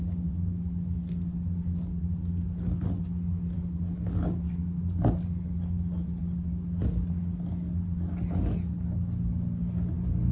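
Kitchen knife sawing through the thick spiky rind of a large, not-yet-ripe jackfruit: a few scattered crunching cuts, the sharpest about four and a half seconds in, over a steady low hum.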